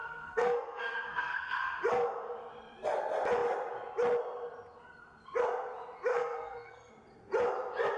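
Shelter dogs barking loudly in a kennel, about ten barks coming singly or in pairs every second or so. Each bark rings on in a long echo off the concrete-block walls and floor.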